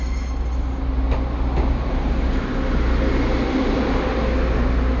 十分車站, Pingxi District, New Taipei City - Train pull into the station
Train pull into the station .
New Taipei City, Taiwan, 13 November 2012, ~16:00